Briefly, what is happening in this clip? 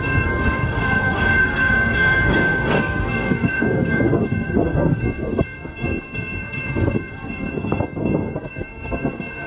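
Freight train of autorack cars rolling past close by: a heavy rumble of steel wheels on rail with frequent knocks and clatter.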